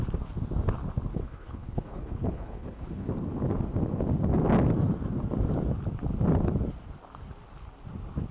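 Wind buffeting the camera microphone: an irregular low rumble that swells and fades in gusts, loudest around the middle and easing off near the end.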